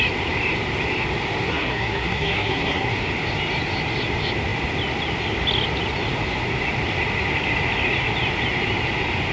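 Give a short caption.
Outdoor riverbank ambience: wild birds giving many short chirps and calls over a steady low rushing noise and a thin steady high tone.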